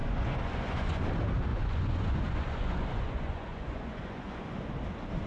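Sea surf washing onto the beach, with wind rumbling on the microphone.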